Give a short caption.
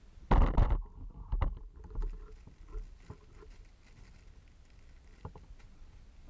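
Clear plastic bags around squishy toys crinkling and rustling as they are handled.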